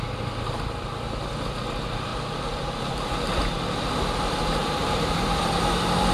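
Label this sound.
engine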